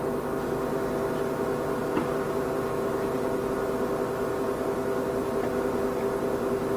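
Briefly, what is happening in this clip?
Poreba TPK90/5M heavy engine lathe running with a steady whine of several constant tones from its gearing and motors, its carriage driven on rapid traverse.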